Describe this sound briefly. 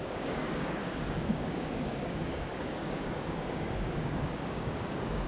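Steady rushing of wind on the microphone and river water around a kayak.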